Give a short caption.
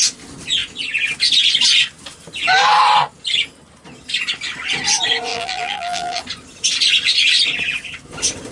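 Quaker parrot (monk parakeet) chattering in rapid, scratchy chirps and squeaks, broken by a few short lower calls, one of them dropping in pitch.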